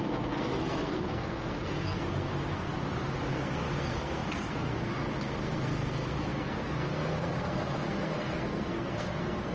In the corner of the road, Traffic Sound
Zoom H2n MS+XY
Taichung City, Taiwan